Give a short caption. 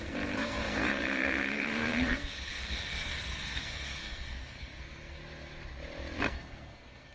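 Kawasaki KX450F single-cylinder four-stroke motocross engine revving up and down hard as the bike is ridden around a dirt track, heard from a helmet-mounted camera. Several sharp knocks cut through the engine noise at intervals.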